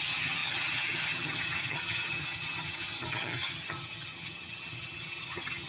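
Salmon fillet frying in a pan, sizzling steadily, with a few light utensil taps over a low steady hum.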